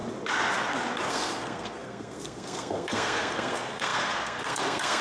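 Batting practice against a pitching machine: a bat striking pitched baseballs with sharp cracks, two or three times, over a hissing background noise that rises and falls.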